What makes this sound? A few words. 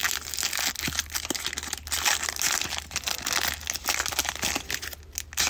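foil wrapper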